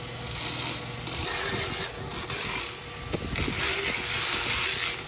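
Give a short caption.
Motorized equine dental float grinding a horse's teeth: a harsh rasping hiss that swells and eases in several stretches as the float is pressed against the teeth and let off.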